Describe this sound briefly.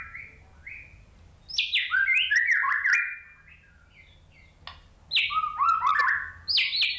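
Male white-rumped shama singing loud phrases of varied whistles and chattering notes, separated by short pauses.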